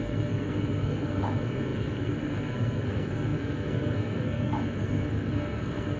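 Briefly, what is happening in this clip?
Steady low hum and rumble inside a Mitsubishi Nexiez-MR traction elevator car travelling downward.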